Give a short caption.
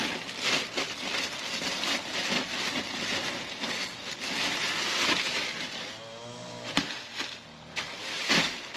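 Ice cubes clattering and crunching as they are shaken and poured out of a plastic bag into a soft-sided cooler packed with bottled water, with many small knocks and a continuous rattling hash.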